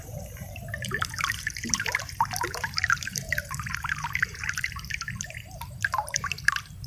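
Water dripping and trickling in quick, irregular drops and small splashes from a wet cast net and fish being handled in water, over a steady low rumble.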